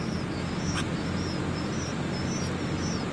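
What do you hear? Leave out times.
Bulbul nestlings begging.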